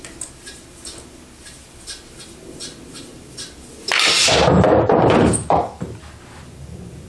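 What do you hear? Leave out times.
A pool shot played with a draw stroke.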